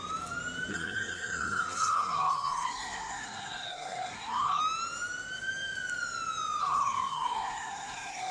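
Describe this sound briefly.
Emergency vehicle siren wailing.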